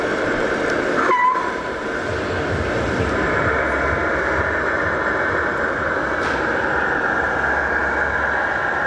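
Steady whine of a model vehicle's small electric drive motor running as it moves off, over a constant hall background, with a short sharp squeal about a second in.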